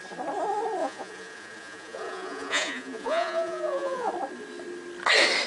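A cat meowing twice, two drawn-out calls that rise and then fall in pitch. A sharp knock near the end is the loudest sound.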